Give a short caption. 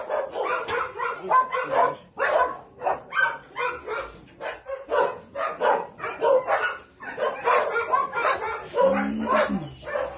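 Shelter dogs in kennels barking over and over, the barks coming thick and overlapping.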